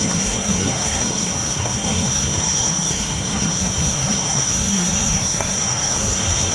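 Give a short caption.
Steady high-pitched insect chorus, typical of crickets on an evening field, with a constant low rumble underneath.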